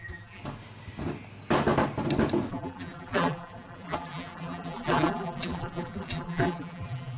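Hands handling rolled-out chebureki dough on a floured work table, with a handful of sharp knocks and clatters against the tabletop, spread out one every second or two, the loudest about one and a half seconds in.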